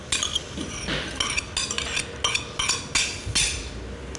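Metal spoon clinking and scraping against a small stainless-steel bowl as shallot is scraped out into a glass mixing bowl: an irregular series of about a dozen light clinks.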